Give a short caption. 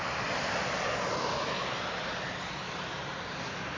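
Boeing 737-800's CFM56-7B turbofan engines on final approach: a steady jet roar and whine that swells and shifts in pitch several times as the airliner closes in.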